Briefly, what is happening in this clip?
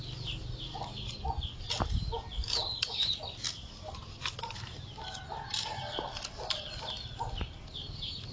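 Rattan strands clicking and rustling as thin stakes are pushed and worked into a woven rattan basket.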